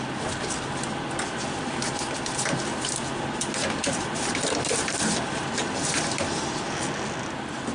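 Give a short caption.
Scattered clicks, knocks and metal clinks of a socket wrench and hands working a serpentine belt back onto the engine pulleys and tensioner.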